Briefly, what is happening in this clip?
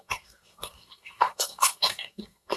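Close-miked eating sounds: wet chewing and biting of soft braised kimchi, rice and seasoned laver, with irregular short clicks from the wooden spoon and chopsticks.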